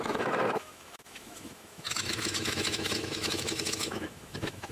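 A small hammer tapping rapidly on gasket paper laid over a metal flange, cutting out a gasket by tapping the paper against the metal edge. There are two runs of quick taps: the first stops just under a second in, and the second goes from about two seconds in to just past four.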